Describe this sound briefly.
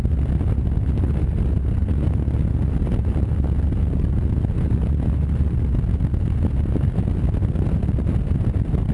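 Honda Varadero motorcycle's V-twin engine running at a steady cruising speed, with a loud, steady low rumble of wind buffeting the bike-mounted camera's microphone.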